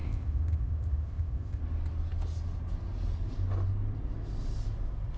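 Low steady rumble of engine and road noise inside the cab of a 2022 Toyota Tundra pickup driving slowly away, swelling slightly about three and a half seconds in.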